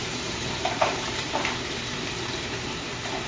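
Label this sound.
frying pan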